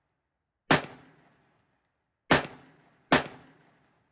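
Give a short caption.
Unsuppressed LMT MRP external-piston rifle with a 12.5-inch barrel firing 5.56 mm rounds in semi-automatic.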